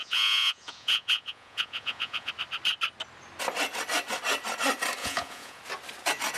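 Hand saw cutting through a thin wooden pole, with quick back-and-forth strokes at about five a second.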